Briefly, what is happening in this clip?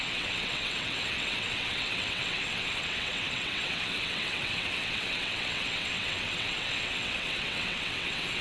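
Steady chorus of tropical insects, a continuous high buzz with a fainter, higher pulsing trill above it.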